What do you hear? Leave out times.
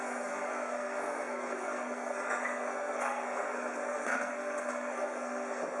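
Meat bowl cutter's motor running with a steady hum, with a few short knocks and clatters of handling over it.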